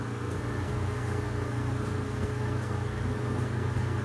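Mercury outboard motor running steadily at speed, under load as it tows a rider, with the rush of the boat's churning wake.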